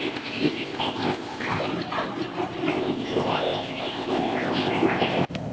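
Outdoor stone fountain splashing steadily, cutting off abruptly near the end.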